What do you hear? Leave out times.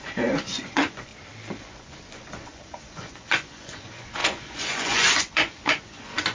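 Scattered light knocks and clicks of a computer monitor being handled and positioned on a desk.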